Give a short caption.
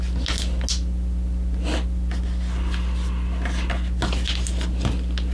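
Paper being folded and creased by hand: soft rustles and a few short crackles as fingers press and run along the folds, over a faint steady low hum.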